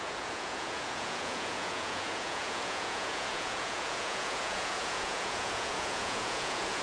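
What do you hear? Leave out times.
Floodwater splashing and rushing as vehicles drive through it: a loud, steady wash of noise.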